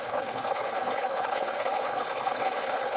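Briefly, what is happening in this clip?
Aquarium pump running: a steady mechanical whir with water noise, unchanging throughout.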